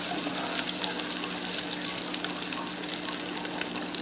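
Hot oil in a countertop deep fryer sizzling and crackling steadily around a freshly lowered basket of frozen, breadcrumb-coated potato cheese balls. It is a dense hiss full of tiny pops.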